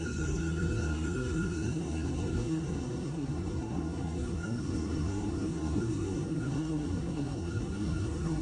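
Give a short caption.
Boeing 747-200F jet engines running loudly, heard close under the nose.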